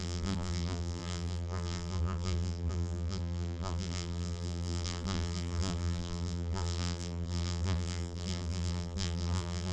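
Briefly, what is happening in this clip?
A fork mashing and scraping chicken salad in a plastic container: scattered soft clicks and scrapes over a steady low hum.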